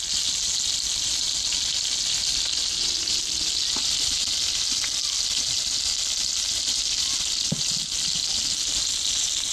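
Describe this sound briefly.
Tomato slices sizzling in oil on a flat metal griddle over a wood fire, a steady hiss. After a short break the sizzling is much fainter under a metal pan set over the food as a lid, with a sharp metal clank.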